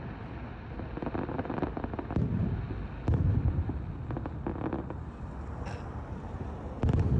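Aerial fireworks bursting: a handful of sharp bangs with crackling between them, the loudest a close pair near the end.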